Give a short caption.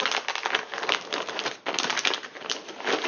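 Clear plastic packaging bags crinkling as they are handled and set down, a run of irregular crackles.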